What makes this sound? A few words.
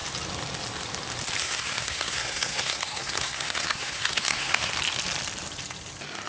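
frying steak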